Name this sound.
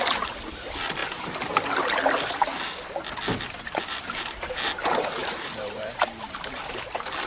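canoe paddle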